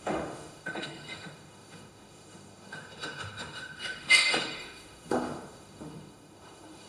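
Metal clanks and knocks as a thick aluminium deck plate is slid over the studs and seated on a Subaru EJ25 engine block. Several clinks ring briefly, and the loudest comes about four seconds in, with duller knocks soon after the start and about five seconds in.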